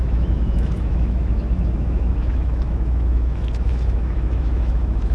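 Harbour-side ambience: a steady low rumble, with faint scattered ticks and small splashes of water against the quay.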